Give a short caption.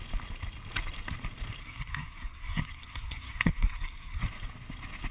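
Mountain bike running fast down a rough dirt track: tyres rumbling over the ground, with frequent sharp knocks and rattles from the bike over bumps.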